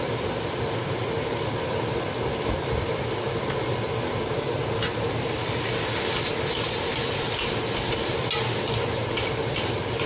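Sliced shiitake mushrooms and onion frying in a nonstick pan over a steady hum. From about halfway, a wooden spatula stirring them makes a run of light clicks and taps against the pan.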